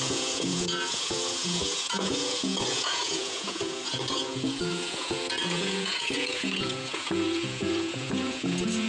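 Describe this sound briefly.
Vegetables (peas, potato, carrot, tomato, green chilli) sizzling in hot oil in an aluminium pot while a steel ladle stirs and scrapes against the pot, at the sauté stage before water is added.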